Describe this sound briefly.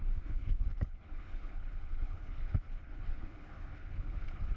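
Downhill mountain bike ridden fast down a dry dirt and gravel trail, heard through a helmet camera: wind buffeting the microphone under the rolling crunch and hiss of tyres on loose dirt, which grows stronger on the faster stretches, with occasional sharp knocks and rattles as the bike hits bumps and stones.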